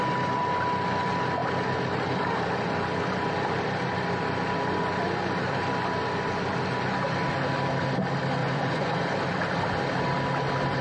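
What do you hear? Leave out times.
RC tug boat's motor running steadily with a constant high whine and a low hum, with water rushing and splashing along the hull, heard from right on board the model.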